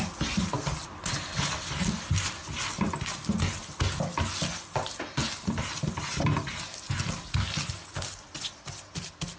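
Wet hands punching down and kneading risen bran-flour bread dough in a kneading bowl, knocking the air out of it: a run of soft, irregular slaps and thuds, several a second, the loudest about two-thirds of the way through.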